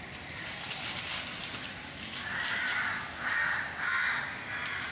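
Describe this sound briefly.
A bird giving short, harsh calls, about seven in all.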